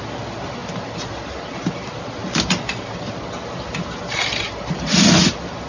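Handling noise from gloved hands working fishing line over a sphagnum-moss mount on a plastic mesh board: a few short clicks near two and a half seconds in, then a brief rustling scrape about five seconds in.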